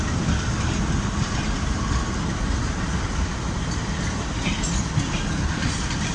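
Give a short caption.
Class 45 'Peak' diesel locomotive running as its train moves through the station.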